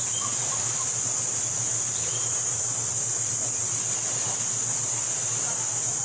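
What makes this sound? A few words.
insects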